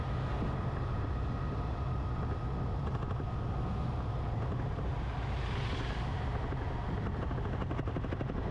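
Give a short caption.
Steady low rumble of wind buffeting and road noise on a riding motorcycle, with the bike's engine running underneath.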